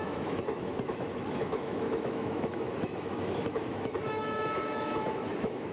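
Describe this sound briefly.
Passenger coaches of an express train running past at speed: a loud, steady rumble of wheels on rail with clickety-clack over the joints.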